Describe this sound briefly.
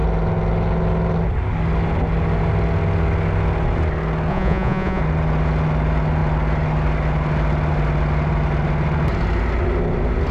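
Ford Mustang 5.0 GT's V8 through a Borla ATAK cat-back exhaust under way: the revs climb and drop through several gear changes.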